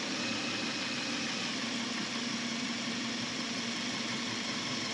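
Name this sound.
power drill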